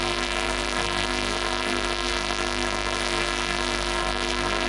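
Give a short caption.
Steady electrical hum of the recording setup: a constant buzz of several steady tones over faint hiss, with a couple of faint clicks.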